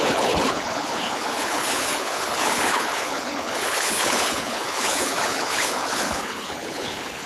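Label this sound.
stream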